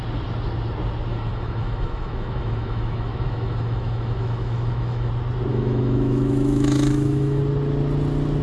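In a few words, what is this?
car engine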